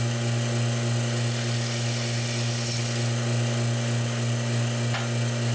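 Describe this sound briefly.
Vacuum pump running with a steady, loud hum, under the hiss and scrape of a bowl gouge cutting a wooden bowl spinning on a lathe.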